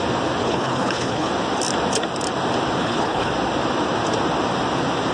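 Steady rushing background noise, with a few faint light clicks a little past one and a half seconds in and a sharper click just before it cuts off near the end.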